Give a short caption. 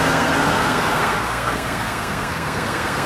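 City road traffic: cars and a heavier vehicle passing on a wet street.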